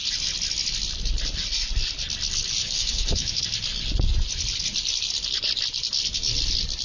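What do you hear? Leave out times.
Flock of finches, mostly European goldfinches, twittering and singing together in a dense, unbroken high chatter.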